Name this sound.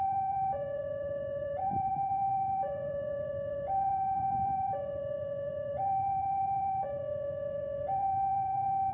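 siren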